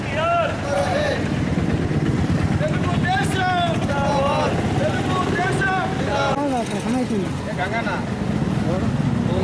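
Several men's voices talking and calling out together over a steady low rumble of street traffic.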